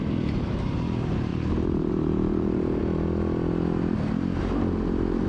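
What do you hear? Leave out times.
Yamaha dirt bike engine running while ridden down a paved street, its pitch climbing under throttle and dropping back several times as it shifts gears or backs off.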